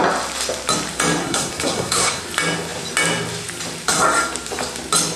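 Corn flakes frying in shallow oil in an aluminium kadhai, with a burst of sizzle as they go into the oil at the start. A steel slotted spoon scrapes and clinks against the pan again and again as the flakes are stirred.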